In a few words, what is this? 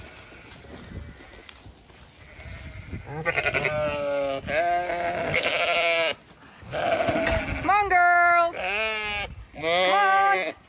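sheep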